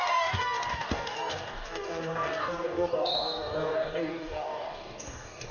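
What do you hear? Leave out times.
Women's basketball game sound in an arena: a basketball bouncing on the hardwood court amid players' and bench voices calling out.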